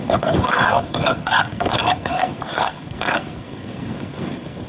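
A spoon scraping and tapping béchamel sauce out of a bowl onto a baking tray: a run of short scrapes and clicks that stops about three seconds in.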